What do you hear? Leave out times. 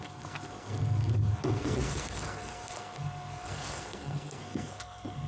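Hair being cut and pulled off a vacuum cleaner's brush roll with a blade and rubber-gloved fingers: scattered small clicks, scrapes and rustles.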